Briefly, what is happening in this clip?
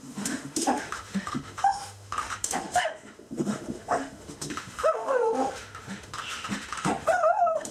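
Scottish terrier whining and yapping, in many short cries that bend up and down in pitch, with sharp clicks and knocks among them.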